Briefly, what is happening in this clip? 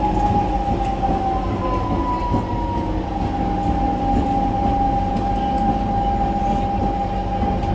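Siemens C651 train's GTO-VVVF traction inverter and motors whining over the low rumble of the wheels, as the train slows into a station.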